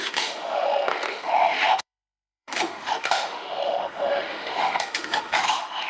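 A fingerboard rolling on a wooden tabletop: a steady rolling noise from the small wheels, broken by sharp clacks as the deck is popped and lands on the wood. The sound cuts out for about half a second a little over one and a half seconds in.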